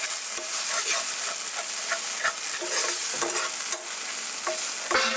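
Chopped garlic, onion and green chilli frying in oil with ketchup, soy sauce and chilli sauce in a non-stick pan, sizzling steadily on a low flame. A steel spoon stirs through the mixture, with repeated scrapes and taps against the pan.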